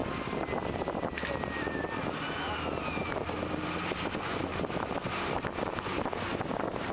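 A moving road vehicle running steadily, its engine rumble mixed with road and wind noise, heard from on board.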